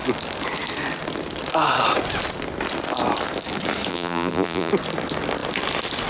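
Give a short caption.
A thin stream of urine splashing onto gravel, a steady hiss scattered with small clicks.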